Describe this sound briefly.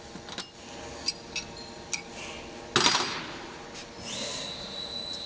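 Machine adjustment: a few light metal clicks and a knock.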